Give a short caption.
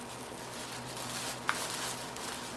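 Clear plastic packaging bag crinkling and rustling as it is pulled open and the dress inside is worked out.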